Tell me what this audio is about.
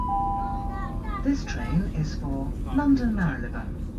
Soundscapes > Indoors
An interior recording of a train.
ambience, filed, interior, recording, Talking, Tannoy, train